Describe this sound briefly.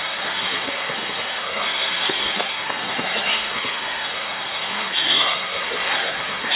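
Busy market-street traffic.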